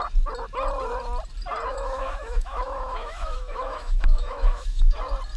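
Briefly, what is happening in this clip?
Beagles baying and yelping on a rabbit's trail, a run of short, broken, pitched cries.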